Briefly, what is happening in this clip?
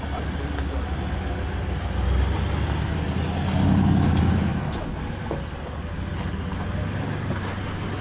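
Off-road 4WD's engine running at low revs as it crawls along a rough track.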